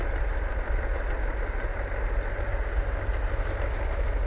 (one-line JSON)
{"date": "2010-07-04 02:10:00", "description": "Hardworking farmers spend white nights making silo. Tractor\nsounds at work 2am at night... Short soundwalk with binaural microphones.", "latitude": "59.26", "longitude": "27.38", "altitude": "75", "timezone": "Europe/Tallinn"}